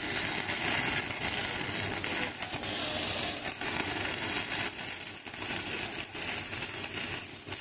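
Stick (MMA) arc welding from a Stanley Star-4000 mini DC inverter welder burning a 10-gauge electrode at full current: the steady crackling sizzle of the arc, broken by irregular sharp pops.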